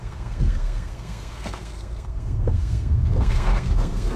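Rivian R1T electric pickup crawling over a rock ledge: its tires crunch and grind on rock and gravel in short bursts, over a low wind rumble on the microphone that swells in the second half. There is no engine note.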